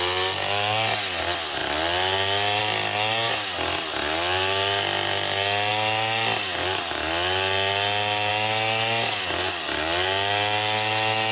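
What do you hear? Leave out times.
Stihl MS 070 large two-stroke chainsaw ripping a log lengthwise under full throttle.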